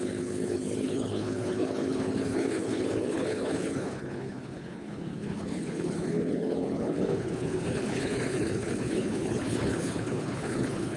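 A motor vehicle's engine running close by, its pitch steady for about four seconds, fading briefly, then rising as it accelerates around six and a half seconds in, followed by a rushing noise.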